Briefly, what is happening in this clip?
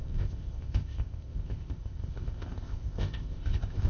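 Vehicle driving over a sandy dirt track, heard from inside the cabin: a steady low rumble of engine and tyres.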